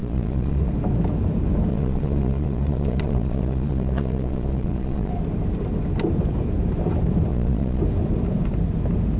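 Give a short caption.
Interior of a 583-series sleeper car above its motor bogie.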